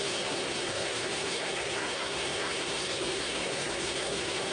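High-velocity pet grooming dryer running steadily, blasting air through a Husky's thick, shedding double coat: a constant rushing hiss with a steady tone underneath.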